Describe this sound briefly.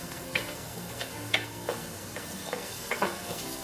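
Chopped garlic sizzling in oil in a square pan, stirred with a wooden spatula that knocks and scrapes against the pan in short sharp ticks.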